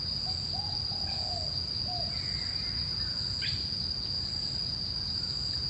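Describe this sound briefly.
Forest ambience: a steady, high-pitched insect drone.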